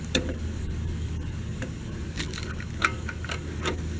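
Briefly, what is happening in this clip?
Scattered light clicks and taps of the fluid transfer pump's filler hose fitting being handled at the fill port of the C8 Corvette's dual-clutch transmission, over a steady low hum.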